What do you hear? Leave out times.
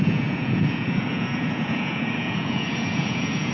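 Twin turbofan engines of a Learjet 75 running on the ground: a steady rush of jet noise with a thin high whine that slowly rises in pitch.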